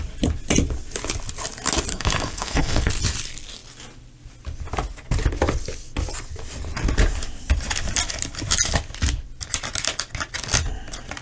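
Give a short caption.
A cardboard XR football card hobby box being torn open and its foil-wrapped packs handled: irregular tearing and scraping with crinkling and small clicks.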